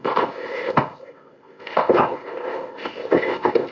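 Cardboard boxes being handled: irregular sharp knocks and rustles, loudest about two seconds in, with a short pause just after the first second.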